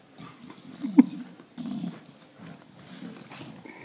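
A bulldog growls in short, low bursts right at the microphone, with one sharp, loud sound about a second in.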